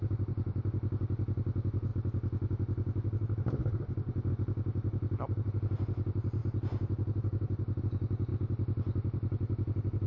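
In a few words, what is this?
motorcycle engine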